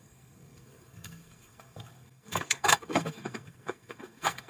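Handling noise from a power-supply circuit board being turned over and set down on a workbench: a quick cluster of small knocks and clicks about halfway through, and another knock near the end.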